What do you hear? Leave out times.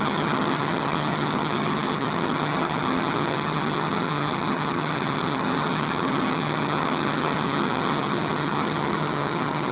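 Steady roar of rushing water, even and unbroken.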